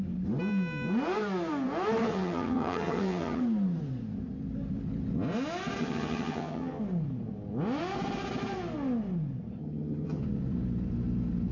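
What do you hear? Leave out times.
Superbike engines idling with a steady burble and revved hard in throttle blips.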